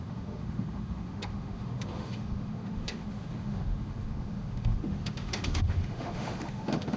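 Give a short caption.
Outboard boat motor running steadily at trolling speed.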